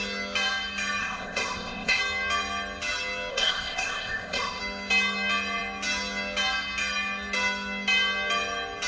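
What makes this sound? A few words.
church bells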